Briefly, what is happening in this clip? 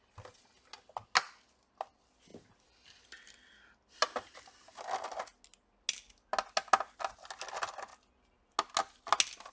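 Clicks and clattering of hard plastic laptop parts being handled and fitted by hand.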